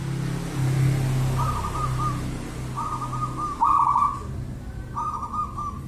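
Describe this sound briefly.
A local-strain zebra dove (perkutut) in a cage cooing.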